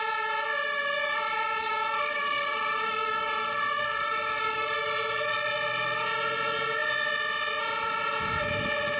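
German two-tone fire-service siren (Martinshorn) on responding fire vehicles, stepping back and forth between two pitches, with a truck engine rumbling under it. The sound stops abruptly at the end.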